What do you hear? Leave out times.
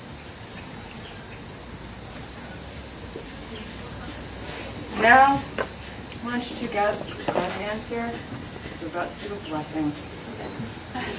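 A steady, high-pitched chorus of insects chirping under faint, quiet speech.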